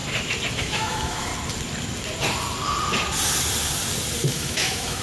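Marinated chicken pieces sizzling as they go onto the grate of a small charcoal grill over glowing coals. The sizzle is louder from about three to nearly five seconds in, with a few light clicks near the end.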